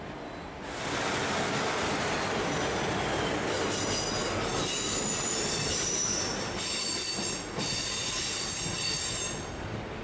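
A train running close by on curved track, its steel wheels squealing against the rails in several high, piercing tones. The rolling noise jumps up about half a second in, and the squeal sets in about three and a half seconds in and eases off near the end.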